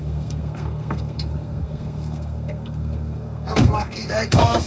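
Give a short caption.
Boat engine idling with a steady low hum.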